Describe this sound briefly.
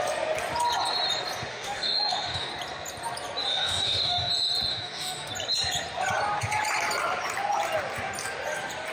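Basketball bouncing on a hardwood court amid echoing background voices in a large gym, with short high squeaks now and then.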